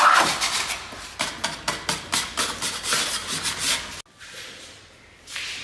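Pine door frame being sanded by hand: quick, scratchy back-and-forth rubbing strokes that stop abruptly about four seconds in.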